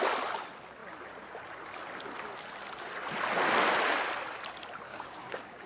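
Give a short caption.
Small sea waves washing onto a shore.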